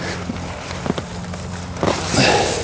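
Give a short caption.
Steel hosta trowel digging and prying through soil and thick, long-established hosta roots.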